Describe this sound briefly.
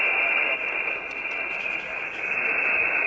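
Steady static hiss from a Chierda S890 mobile 11-metre transceiver's speaker, the receiver open on single sideband with no station coming through.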